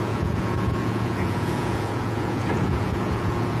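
Clausing Colchester 17-inch swing engine lathe running with no cut, its spindle and headstock gear train turning with a steady low mechanical hum.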